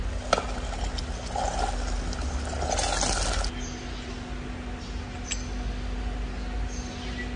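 Red-hot steel lathe-chuck part quenched in a bowl of oil, hardening it: a click, then bubbling and a loud sizzling hiss about two and a half seconds in that cuts off suddenly. Afterwards, faint light clicks of steel parts being handled.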